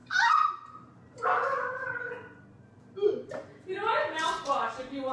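A person's wordless groans and whimpers of disgust, several drawn-out vocal sounds one after another with the longest near the end, in reaction to a foul-flavoured jelly bean.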